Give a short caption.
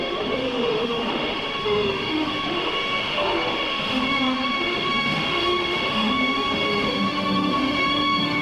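DB class 147 electric locomotive and double-deck coaches pulling slowly into an underground station platform, echoing. A steady high-pitched whine runs throughout, under lower tones that shift in pitch as the train slows.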